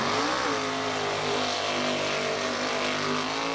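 Mud bog truck's engine revving hard as it launches through the dirt, its pitch rising about half a second in, then held at high revs with a steady note.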